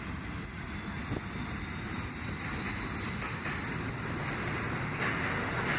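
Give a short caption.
R68 subway train running into and along the platform on the near track.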